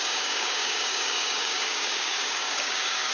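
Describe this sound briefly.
2003 Ford Explorer XLT's 4.0-liter V6 idling steadily in the open engine bay with the air conditioning on: a smooth, quiet idle with no knocks.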